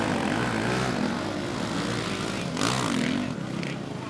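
Several motocross bike engines running and revving together, their pitch rising and falling, with a sharper rev about three seconds in.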